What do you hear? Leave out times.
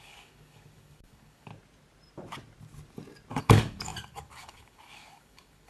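Crop-A-Dile Big Bite hole punch being set on a fabric-covered cardboard diary cover and squeezed to punch a hole, with a run of short clicks and handling knocks.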